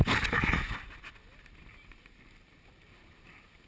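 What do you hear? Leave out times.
Steady scraping hiss of snow sliding under the rider on a packed, groomed piste.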